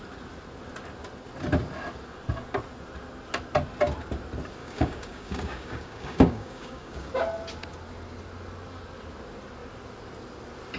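Honeybees buzzing steadily at an open hive, with a string of short wooden knocks and scrapes as the hive's cover board is handled, the loudest about six seconds in.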